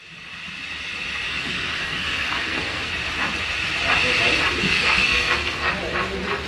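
Model BR 86 steam locomotive's sound module giving a steady steam hiss, then rhythmic chuffing that begins about halfway through and quickens to around four or five beats a second as the loco pulls its hopper wagons.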